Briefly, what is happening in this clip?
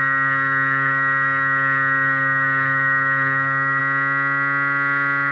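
RC flying wing's motor and propeller, heard from the onboard camera, giving a steady pitched whine.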